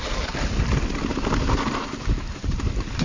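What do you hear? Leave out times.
Wind buffeting the microphone of a mountain bike rider on a rocky descent, with scattered clicks and rattles from the bike running over stones.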